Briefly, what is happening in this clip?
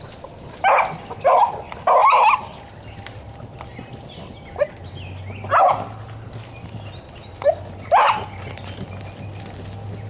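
Short, sharp dog barks in clusters.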